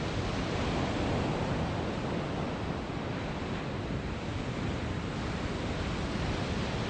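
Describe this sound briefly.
Water rushing and churning in a machine-made surf wave pool, with wind buffeting the microphone.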